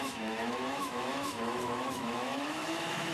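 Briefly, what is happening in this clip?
BMW E36 Compact drift car spinning donuts: the engine is revved hard, its pitch wavering quickly up and down with the throttle, while the rear tyres squeal and spin in smoke.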